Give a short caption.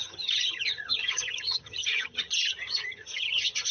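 Budgerigars chattering.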